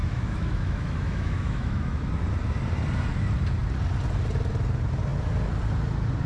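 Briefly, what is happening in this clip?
Riding a motor scooter through dense city traffic: a steady rumble of scooter engines and passing cars.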